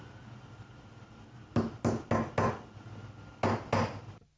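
Claw hammer driving a steel nail into a wooden block with sharp metal-on-metal strikes: four quick blows about two seconds in, then two more near the four-second mark.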